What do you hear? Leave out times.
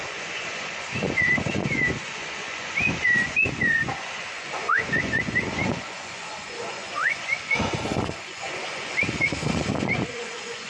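Bulbul nestlings calling at the nest: short whistled chirps and quick upward-sweeping notes, repeated in scattered clusters. Low rumbling bursts come and go underneath.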